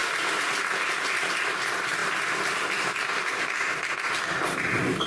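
Audience applauding steadily, approving the proposed meeting chair by acclamation. The clapping dies away near the end.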